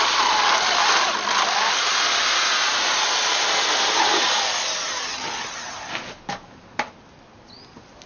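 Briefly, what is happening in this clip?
Corded Bosch electric drill with a 2-inch woodwork cutter on an extension tube boring into a Thermalite aerated-concrete block.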